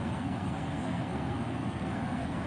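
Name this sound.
road ambience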